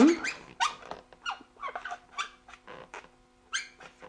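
Marker tip squeaking on an inflated latex balloon as a word is written on it: a run of short, irregular squeaks and scratches. The squeaks pause briefly about three seconds in, and one more comes near the end.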